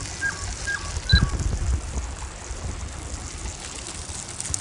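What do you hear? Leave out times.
Low rumbling handling noise as the camera is carried, over the steady trickle of a creek.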